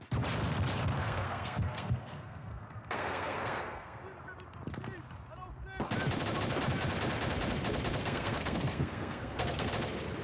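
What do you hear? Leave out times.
Rapid automatic gunfire.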